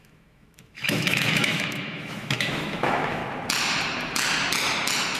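A sudden scramble about a second in, with chairs and feet scraping and clattering on a concrete floor, then a run of sharp cracks about every half second from an airsoft revolver being fired, echoing in a large hall.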